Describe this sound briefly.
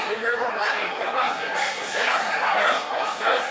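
Several voices talking and calling out over one another, with no one voice clear, from spectators and corners around a grappling match.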